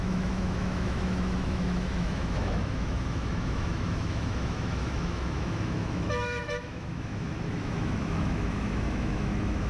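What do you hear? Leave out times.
Loud, steady rush of wind and rain noise on the microphone while cycling along a rain-soaked road, with a low hum under it for the first two-thirds.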